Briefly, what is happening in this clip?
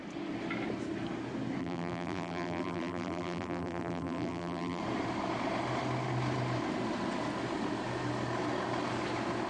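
Steady engine drone.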